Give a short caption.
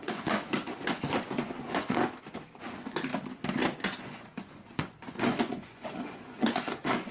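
Hand stapler clacking again and again, irregularly, as staples are driven through overlapping cardboard tabs, with the cardboard rustling as it is handled.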